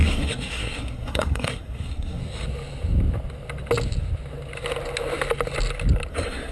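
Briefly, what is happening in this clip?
Honda CRF250R dirt bike's single-cylinder four-stroke engine running loud and close, its revs rising and falling as it rides.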